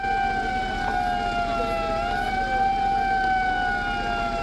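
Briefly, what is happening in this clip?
Siren sounding without a break, its tone holding.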